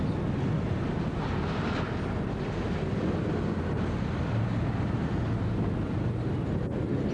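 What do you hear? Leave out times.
Empty coal hopper wagons of a freight train rolling past on the rails, a steady rumble of wheels and wagons.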